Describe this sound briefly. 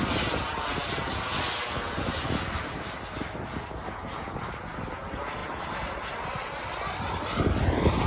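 Scale RC SAAB 35 Draken jet model in flight.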